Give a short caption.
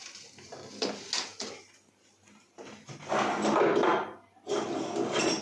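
Plastic sink waste pipe and fittings being handled.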